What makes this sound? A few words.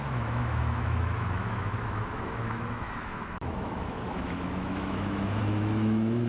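car engine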